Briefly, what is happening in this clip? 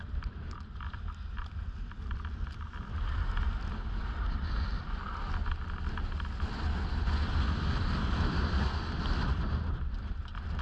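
Wind buffeting the microphone as a skier glides downhill, over the steady hiss and scrape of skis sliding on packed snow that swells and eases with the turns.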